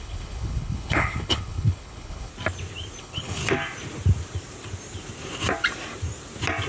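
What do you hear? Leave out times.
Knife cutting raw potatoes on a plastic cutting board: irregular sharp knocks as the blade meets the board.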